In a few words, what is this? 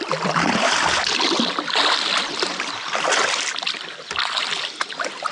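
kayak paddle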